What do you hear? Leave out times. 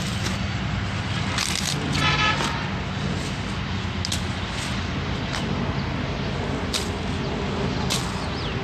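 A machete chopping through cauliflower stalks and leaves, a handful of sharp, scattered chops, over a steady low hum.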